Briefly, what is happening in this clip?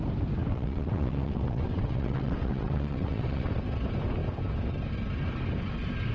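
Stock car engines running hard at racing speed, heard on board, with other cars close alongside. The sound is steady.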